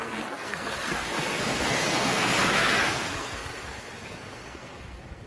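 Small waves washing up onto a sand beach at the water's edge, a rushing hiss that swells to its loudest about two and a half seconds in and then falls away.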